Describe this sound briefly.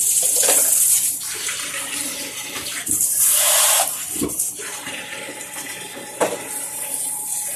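Water running in several stretches, with small knocks and clatter between them, over a steady low hum.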